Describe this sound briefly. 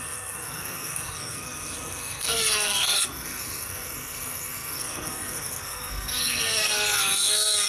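Electric nail drill with a small bit grinding at the cuticle area of a hard-gel nail. It gives a high motor whine whose pitch wavers up and down as the bit is pressed on and eased off, in stretches with short lulls between them.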